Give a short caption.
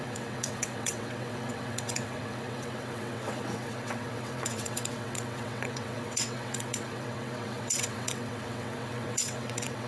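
Scattered light clicks and clinks of small metal parts and tools being handled on a workbench, over a steady low hum.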